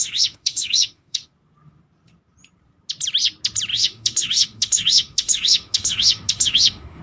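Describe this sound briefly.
Ciblek gunung (a prinia) singing in bursts of rapid, high, chattering notes.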